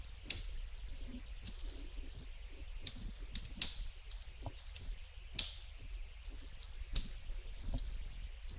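Computer keyboard being typed on in short, sparse keystrokes, single sharp key clicks spaced irregularly apart.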